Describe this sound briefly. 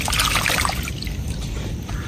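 Water sloshing and splashing in irregular bursts as a plastic basket of mud and small fish is dunked and swished by hand in shallow water, rinsing the mud off the catch.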